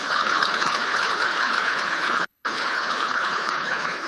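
Audience applauding, a steady dense clatter of many hands clapping; it breaks off for a split second about two and a half seconds in, then resumes and begins to fade near the end.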